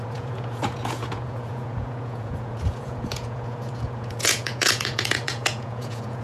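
Wrapped chocolate being torn and peeled out of its packaging: faint rustling of a paper box at first, then two loud bursts of sharp crackling and tearing, one around the middle and a shorter one near the end.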